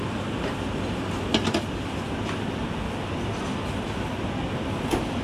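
Steady din of a cafeteria serving line, with the kitchen's ventilation running. A few short clinks of utensils come about one and a half seconds in and again near the end.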